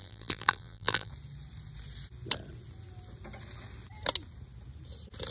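Steaks and chicken sizzling on a charcoal grill, a steady hiss, with several sharp clicks of metal tongs against the grill grate as the steaks are lifted off.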